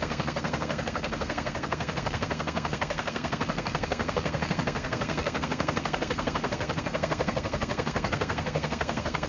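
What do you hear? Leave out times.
Multirotor drone's motors and propellers heard close up, a steady fast-pulsing whir with a constant pitch.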